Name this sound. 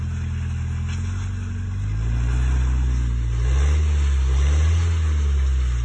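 buggy engine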